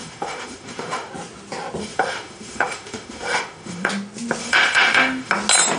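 Metal spoon scraping and tapping through a mound of flour on a wooden pastry board, hollowing out a well for pasta dough, in a run of short scrapes that get louder in the second half. Near the end the spoon is set down with a sharp, ringing clink.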